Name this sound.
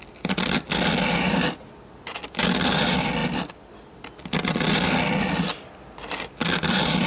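knife on sandpaper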